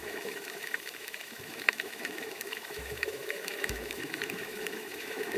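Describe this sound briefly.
Underwater sound from a camera held beneath the surface on a reef.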